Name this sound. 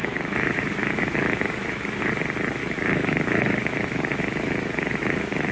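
kitten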